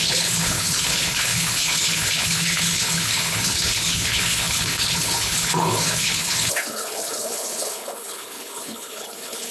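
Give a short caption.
Water running from a bathtub spout and splashing over long hair as it is rinsed under the tap.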